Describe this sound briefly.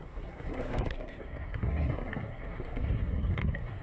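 Mountain bike rolling down a trail of loose stones, with wind rumbling on the camera microphone and scattered sharp clicks and knocks from the bike and the stones.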